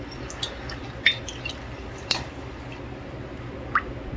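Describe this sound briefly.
Spoon stirring a liquid marinade in a bowl, giving a handful of light clicks and taps against the bowl.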